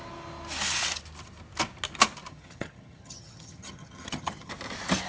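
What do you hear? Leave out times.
Plastic clicks and knocks from an HP Color LaserJet M277n's paper tray and parts being handled.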